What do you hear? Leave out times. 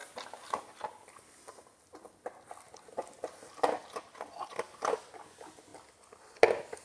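Dog crunching dry kibble as it noses through a fleece snuffle mat, with irregular crunches and clicks.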